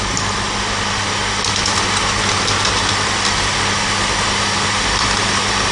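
Steady low electrical hum with hiss, with a few scattered computer keyboard keystrokes as a word is typed.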